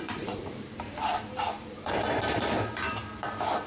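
Metal spatula stirring and scraping fried noodles around a hot metal wok in repeated strokes, with frying sizzle underneath. There is one longer, louder scrape about halfway through.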